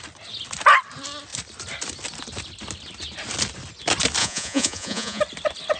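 A dog and Jacob sheep running past on grass, with rustling and footfalls. One loud animal call falling in pitch comes about half a second in, and a quick run of short calls near the end.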